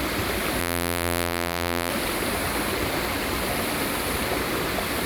Balian River., Xizhi Dist. - Stream of sound
Stream of sound
Sony PCD D50
Xizhi District, New Taipei City, Taiwan, 16 July